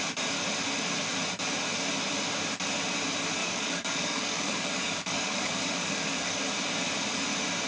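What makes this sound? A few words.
loudspeaker noise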